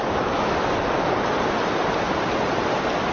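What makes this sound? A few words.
ambient noise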